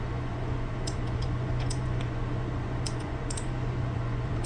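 A few scattered clicks of computer keyboard keys and mouse buttons, the loudest near the end, over a low steady hum.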